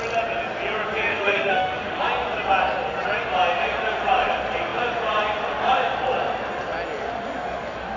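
Indistinct chatter of many voices from a racetrack crowd, with horses' hooves walking on the dirt track.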